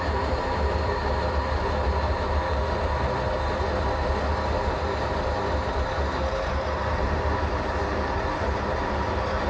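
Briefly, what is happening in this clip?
Vertical band saw running steadily as its blade cuts lengthwise through an 8 mm thick aluminium angle profile.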